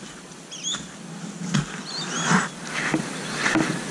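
Footsteps crunching on sand and dry bush ground as a man walks, growing louder from about a second in, with a few short high bird chirps.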